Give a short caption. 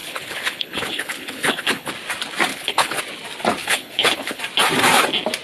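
Footsteps and handling noises.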